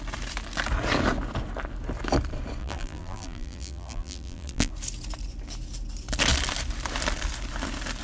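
Bare hands crushing and crumbling blocks of gym chalk into powder, a dense dry crunching and crackling. There is a single sharp snap about four and a half seconds in and a louder flurry of crunching about a second and a half later.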